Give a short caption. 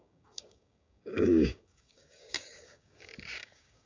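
Eating and drinking sounds close to the microphone.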